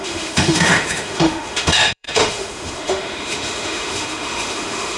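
A stainless steel pan clattering in a steel kitchen sink, four or five sharp knocks over the first two seconds or so, then tap water running steadily into the sink.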